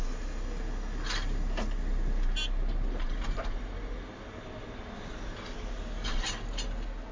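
JCB 3CX Pro backhoe loader's 4.8-litre diesel engine running under load, heard from inside the cab, as the machine drives forward and pushes its front bucket into a dirt pile. A few short knocks and a brief high beep come about one and a half to two and a half seconds in, and the engine grows quieter about four and a half seconds in.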